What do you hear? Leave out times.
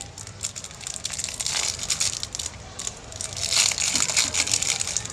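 Clear plastic candy wrapper crinkling and crackling as it is torn open and peeled off a marshmallow on a stick.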